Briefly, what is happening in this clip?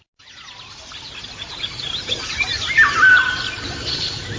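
Songbirds chirping and trilling.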